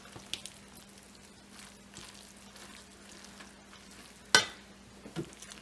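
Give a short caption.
Silicone spatula stirring tortellini, mushrooms and kale in a cooking pot, with soft scraping and faint sizzling.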